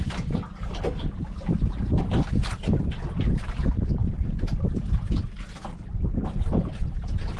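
Wind buffeting the microphone in gusts, with water slapping and lapping irregularly against the hull and outrigger of a bamboo-outrigger fishing boat at sea.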